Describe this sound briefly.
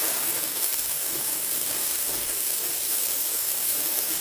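Handheld fiber laser welder running a weld on stainless steel at a 50,000 Hz laser frequency.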